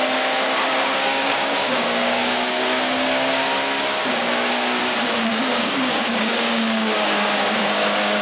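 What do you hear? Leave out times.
Toyota Chaser's engine heard from inside the cabin, running hard at speed.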